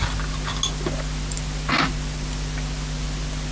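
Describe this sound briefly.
Small scattered clicks and taps from things being handled on a workbench.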